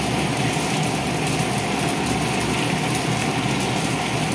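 Steady sizzle of fish frying in oil in a pan, mixed with the bubbling of a pot of broth boiling beside it on a gas stove.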